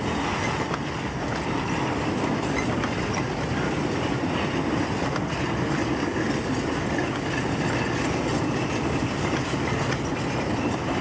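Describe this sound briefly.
A long train of loaded peat wagons on a 750 mm narrow-gauge railway rolling steadily past at close range. The wheels clatter over the rail joints.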